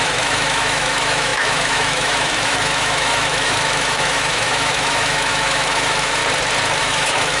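Nissan car engine idling steadily, warmed up, with two light clicks, about one and a half seconds in and near the end, as multimeter test leads are set against the battery terminal and metal.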